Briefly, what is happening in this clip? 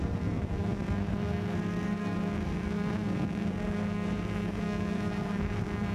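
DJI Phantom 2 quadcopter's electric motors and propellers running in flight, a steady loud buzz picked up by its own onboard camera, with the pitch wavering slightly as it manoeuvres.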